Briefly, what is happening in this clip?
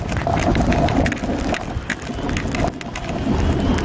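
Sliding down a snowy ski run at speed: snow hissing and scraping underneath, with wind rumbling on the microphone.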